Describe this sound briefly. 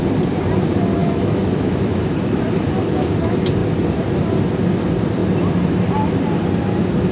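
Jet airliner cabin noise in flight: a steady drone of turbofan engine and airflow with a constant low hum.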